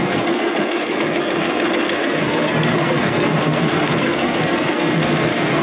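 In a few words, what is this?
lathe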